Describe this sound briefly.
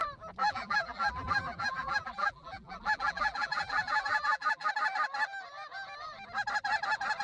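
Canada geese honking: separate rising-and-falling honks with short gaps.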